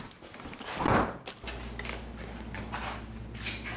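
A single sharp knock about a second in, followed by a faint steady low hum.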